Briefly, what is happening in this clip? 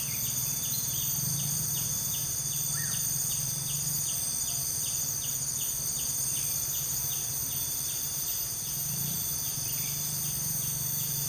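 Forest insects chirring steadily in several high, layered tones.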